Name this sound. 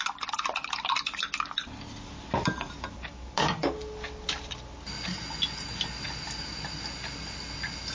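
cooking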